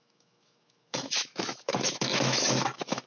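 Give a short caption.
Packaging rustling and scraping as a box is unpacked by hand, in irregular bursts.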